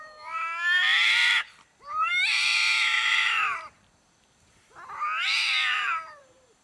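Two cats caterwauling at each other over food: a string of long, loud yowls that wail up and down in pitch, the last ending about six seconds in. It is aggressive yowling in a standoff.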